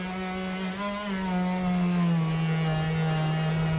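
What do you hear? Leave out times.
Handheld electric power tool running as it cuts.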